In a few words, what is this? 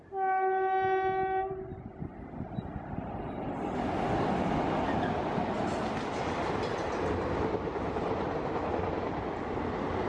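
train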